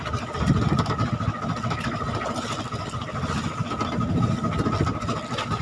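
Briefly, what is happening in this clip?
A small engine idling steadily, with a constant high whine over its running noise. Scattered knocks.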